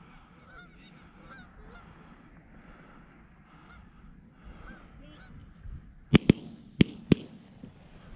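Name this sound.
shotgun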